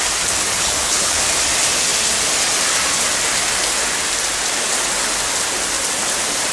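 Heavy rain pouring steadily onto the street and pavement, a dense, even hiss.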